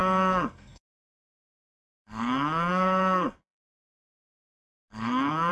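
A cow mooing three times: three long moos, each rising in pitch and dropping off at its end, with silence between.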